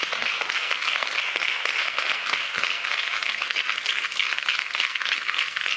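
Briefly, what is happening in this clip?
Studio applause: many people clapping in a steady, dense patter that holds at an even level throughout.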